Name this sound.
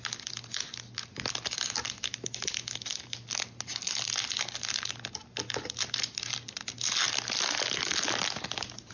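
card pack wrapper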